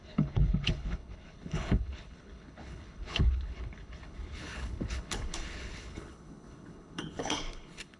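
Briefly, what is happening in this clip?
Scattered knocks and thumps from hand work with soil and logs.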